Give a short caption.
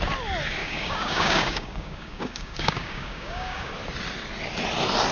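Skis scraping and sliding over hard, icy snow: a hiss that swells and fades in waves as the skier turns.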